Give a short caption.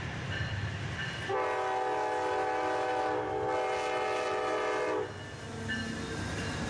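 Amtrak Empire Builder passenger train passing close by. The diesel locomotive's horn sounds a short blast.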